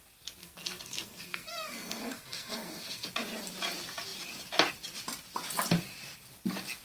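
Australian silky terrier puppies squeaking and whining, with a run of high, wavering cries about two seconds in. Sharp knocks and scratches of paws against the wooden box, the loudest near the end.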